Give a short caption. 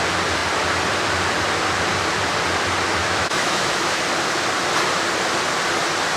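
Steady mechanical noise of yarn-winding machinery in a factory hall.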